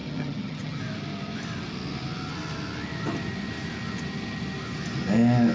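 Low, dark rumbling drone of a horror-style soundtrack passage, with a faint steady high tone joining about two and a half seconds in. A loud voice comes in just before the end.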